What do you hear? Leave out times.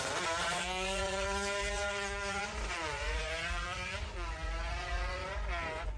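Two-stroke drag motorcycle engine revved hard while standing.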